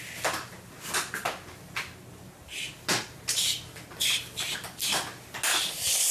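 Scattered light knocks, taps and rustles, with a few short hissy sounds around the middle.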